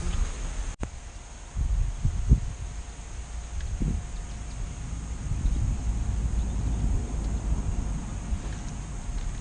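Wind buffeting the microphone on an open riverbank, an uneven low rumble that swells and eases in gusts, with a brief break in the sound about half a second in.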